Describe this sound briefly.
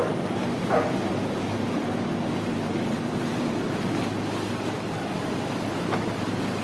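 Motorboat engines droning steadily on a canal over a constant rush of wind and water.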